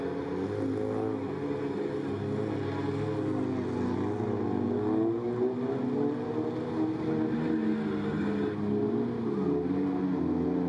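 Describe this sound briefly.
Off-road vehicle engine revving hard and unevenly.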